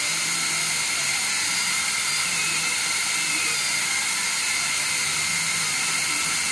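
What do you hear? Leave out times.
CNC 1610 mini router's stepper motors whining as the laser head steps through an engraving. There is a steady hiss under it, and a low hum that comes and goes as the axes start and stop.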